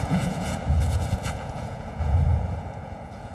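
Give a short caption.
Steady noise of a large, crowded hall: fans running and a low murmur of audience voices.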